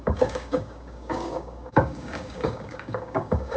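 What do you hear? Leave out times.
Kitchen knife cutting string beans on a wooden cutting board: irregular sharp taps and knocks, several in a row.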